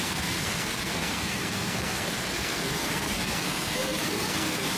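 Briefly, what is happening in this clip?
Water-play structure pouring and spraying water into a shallow splash pool.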